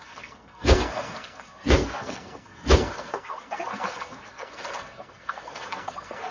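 Water splashing in a small inflatable pool as a person does swimming arm strokes: three heavy splashes about a second apart, then continued sloshing and lapping of the water.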